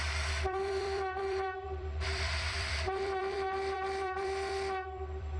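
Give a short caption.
Horn of a CFR Class 64 diesel-electric locomotive sounding in two stretches, each broken into a quick string of short toots, over the steady low rumble of its engine.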